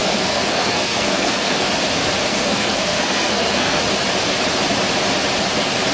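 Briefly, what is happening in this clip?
Water pouring over a low stone weir: the steady, even rush of a small waterfall, with no breaks or changes.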